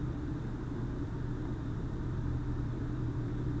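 Steady low hum and rumble of background room noise, with a single sharp click near the end.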